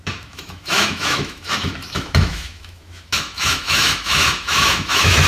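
Cordless drill driving screws through a wall-mount flange into a wooden wall stud, in two noisy runs: a short one about half a second in and a longer one starting a little after halfway, with a dull knock between them.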